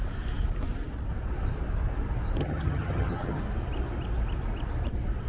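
A songbird calling three times, each call a quick sweep sharply upward to a high note, about a second apart, followed by a few short, fainter chirps. A low background rumble runs under it.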